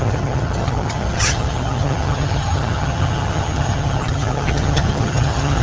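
Low, uneven rumble of road traffic mixed with wind on the microphone, with a few faint short clicks.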